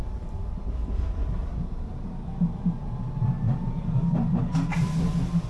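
Hiroshima tram running, heard from inside the passenger car: a steady low rumble, with a faint slowly rising motor whine and a few wheel clacks over the rails near the end.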